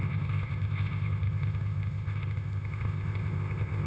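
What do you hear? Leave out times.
Vehicle engine running with a steady drone and low rumble.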